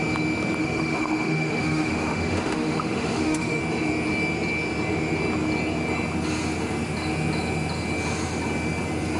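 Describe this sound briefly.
PP drinking-straw extrusion line running: a steady mechanical hum with a constant high whine, mixed with water running in the straws' cooling tank.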